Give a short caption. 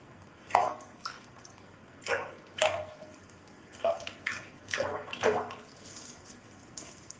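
Water splashing and plopping in a bathtub as a small PVC fishing lure is pulled through it.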